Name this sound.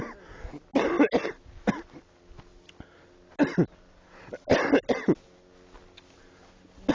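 cough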